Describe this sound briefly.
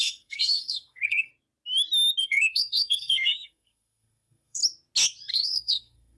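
Oriental magpie-robin (kacer) singing: loud, varied whistled phrases and trills in bursts with short pauses, and a few sharp clicks among them.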